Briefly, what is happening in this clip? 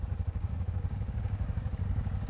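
Yamaha XT660Z Ténéré's single-cylinder four-stroke engine running steadily under way.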